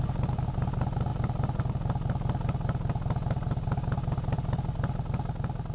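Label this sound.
motorcycle engine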